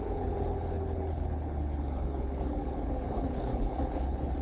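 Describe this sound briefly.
Motor scooter running at low cruising speed on the road, its motor note steady.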